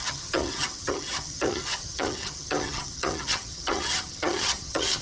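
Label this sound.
putty spreader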